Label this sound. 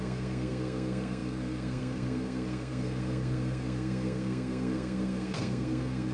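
hum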